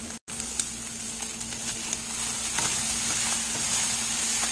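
Diced bacon sizzling in a nonstick frying pan as it renders its fat, with scattered small pops and a spatula stirring the pieces; the sizzle cuts out for an instant near the start and grows a little louder about halfway through.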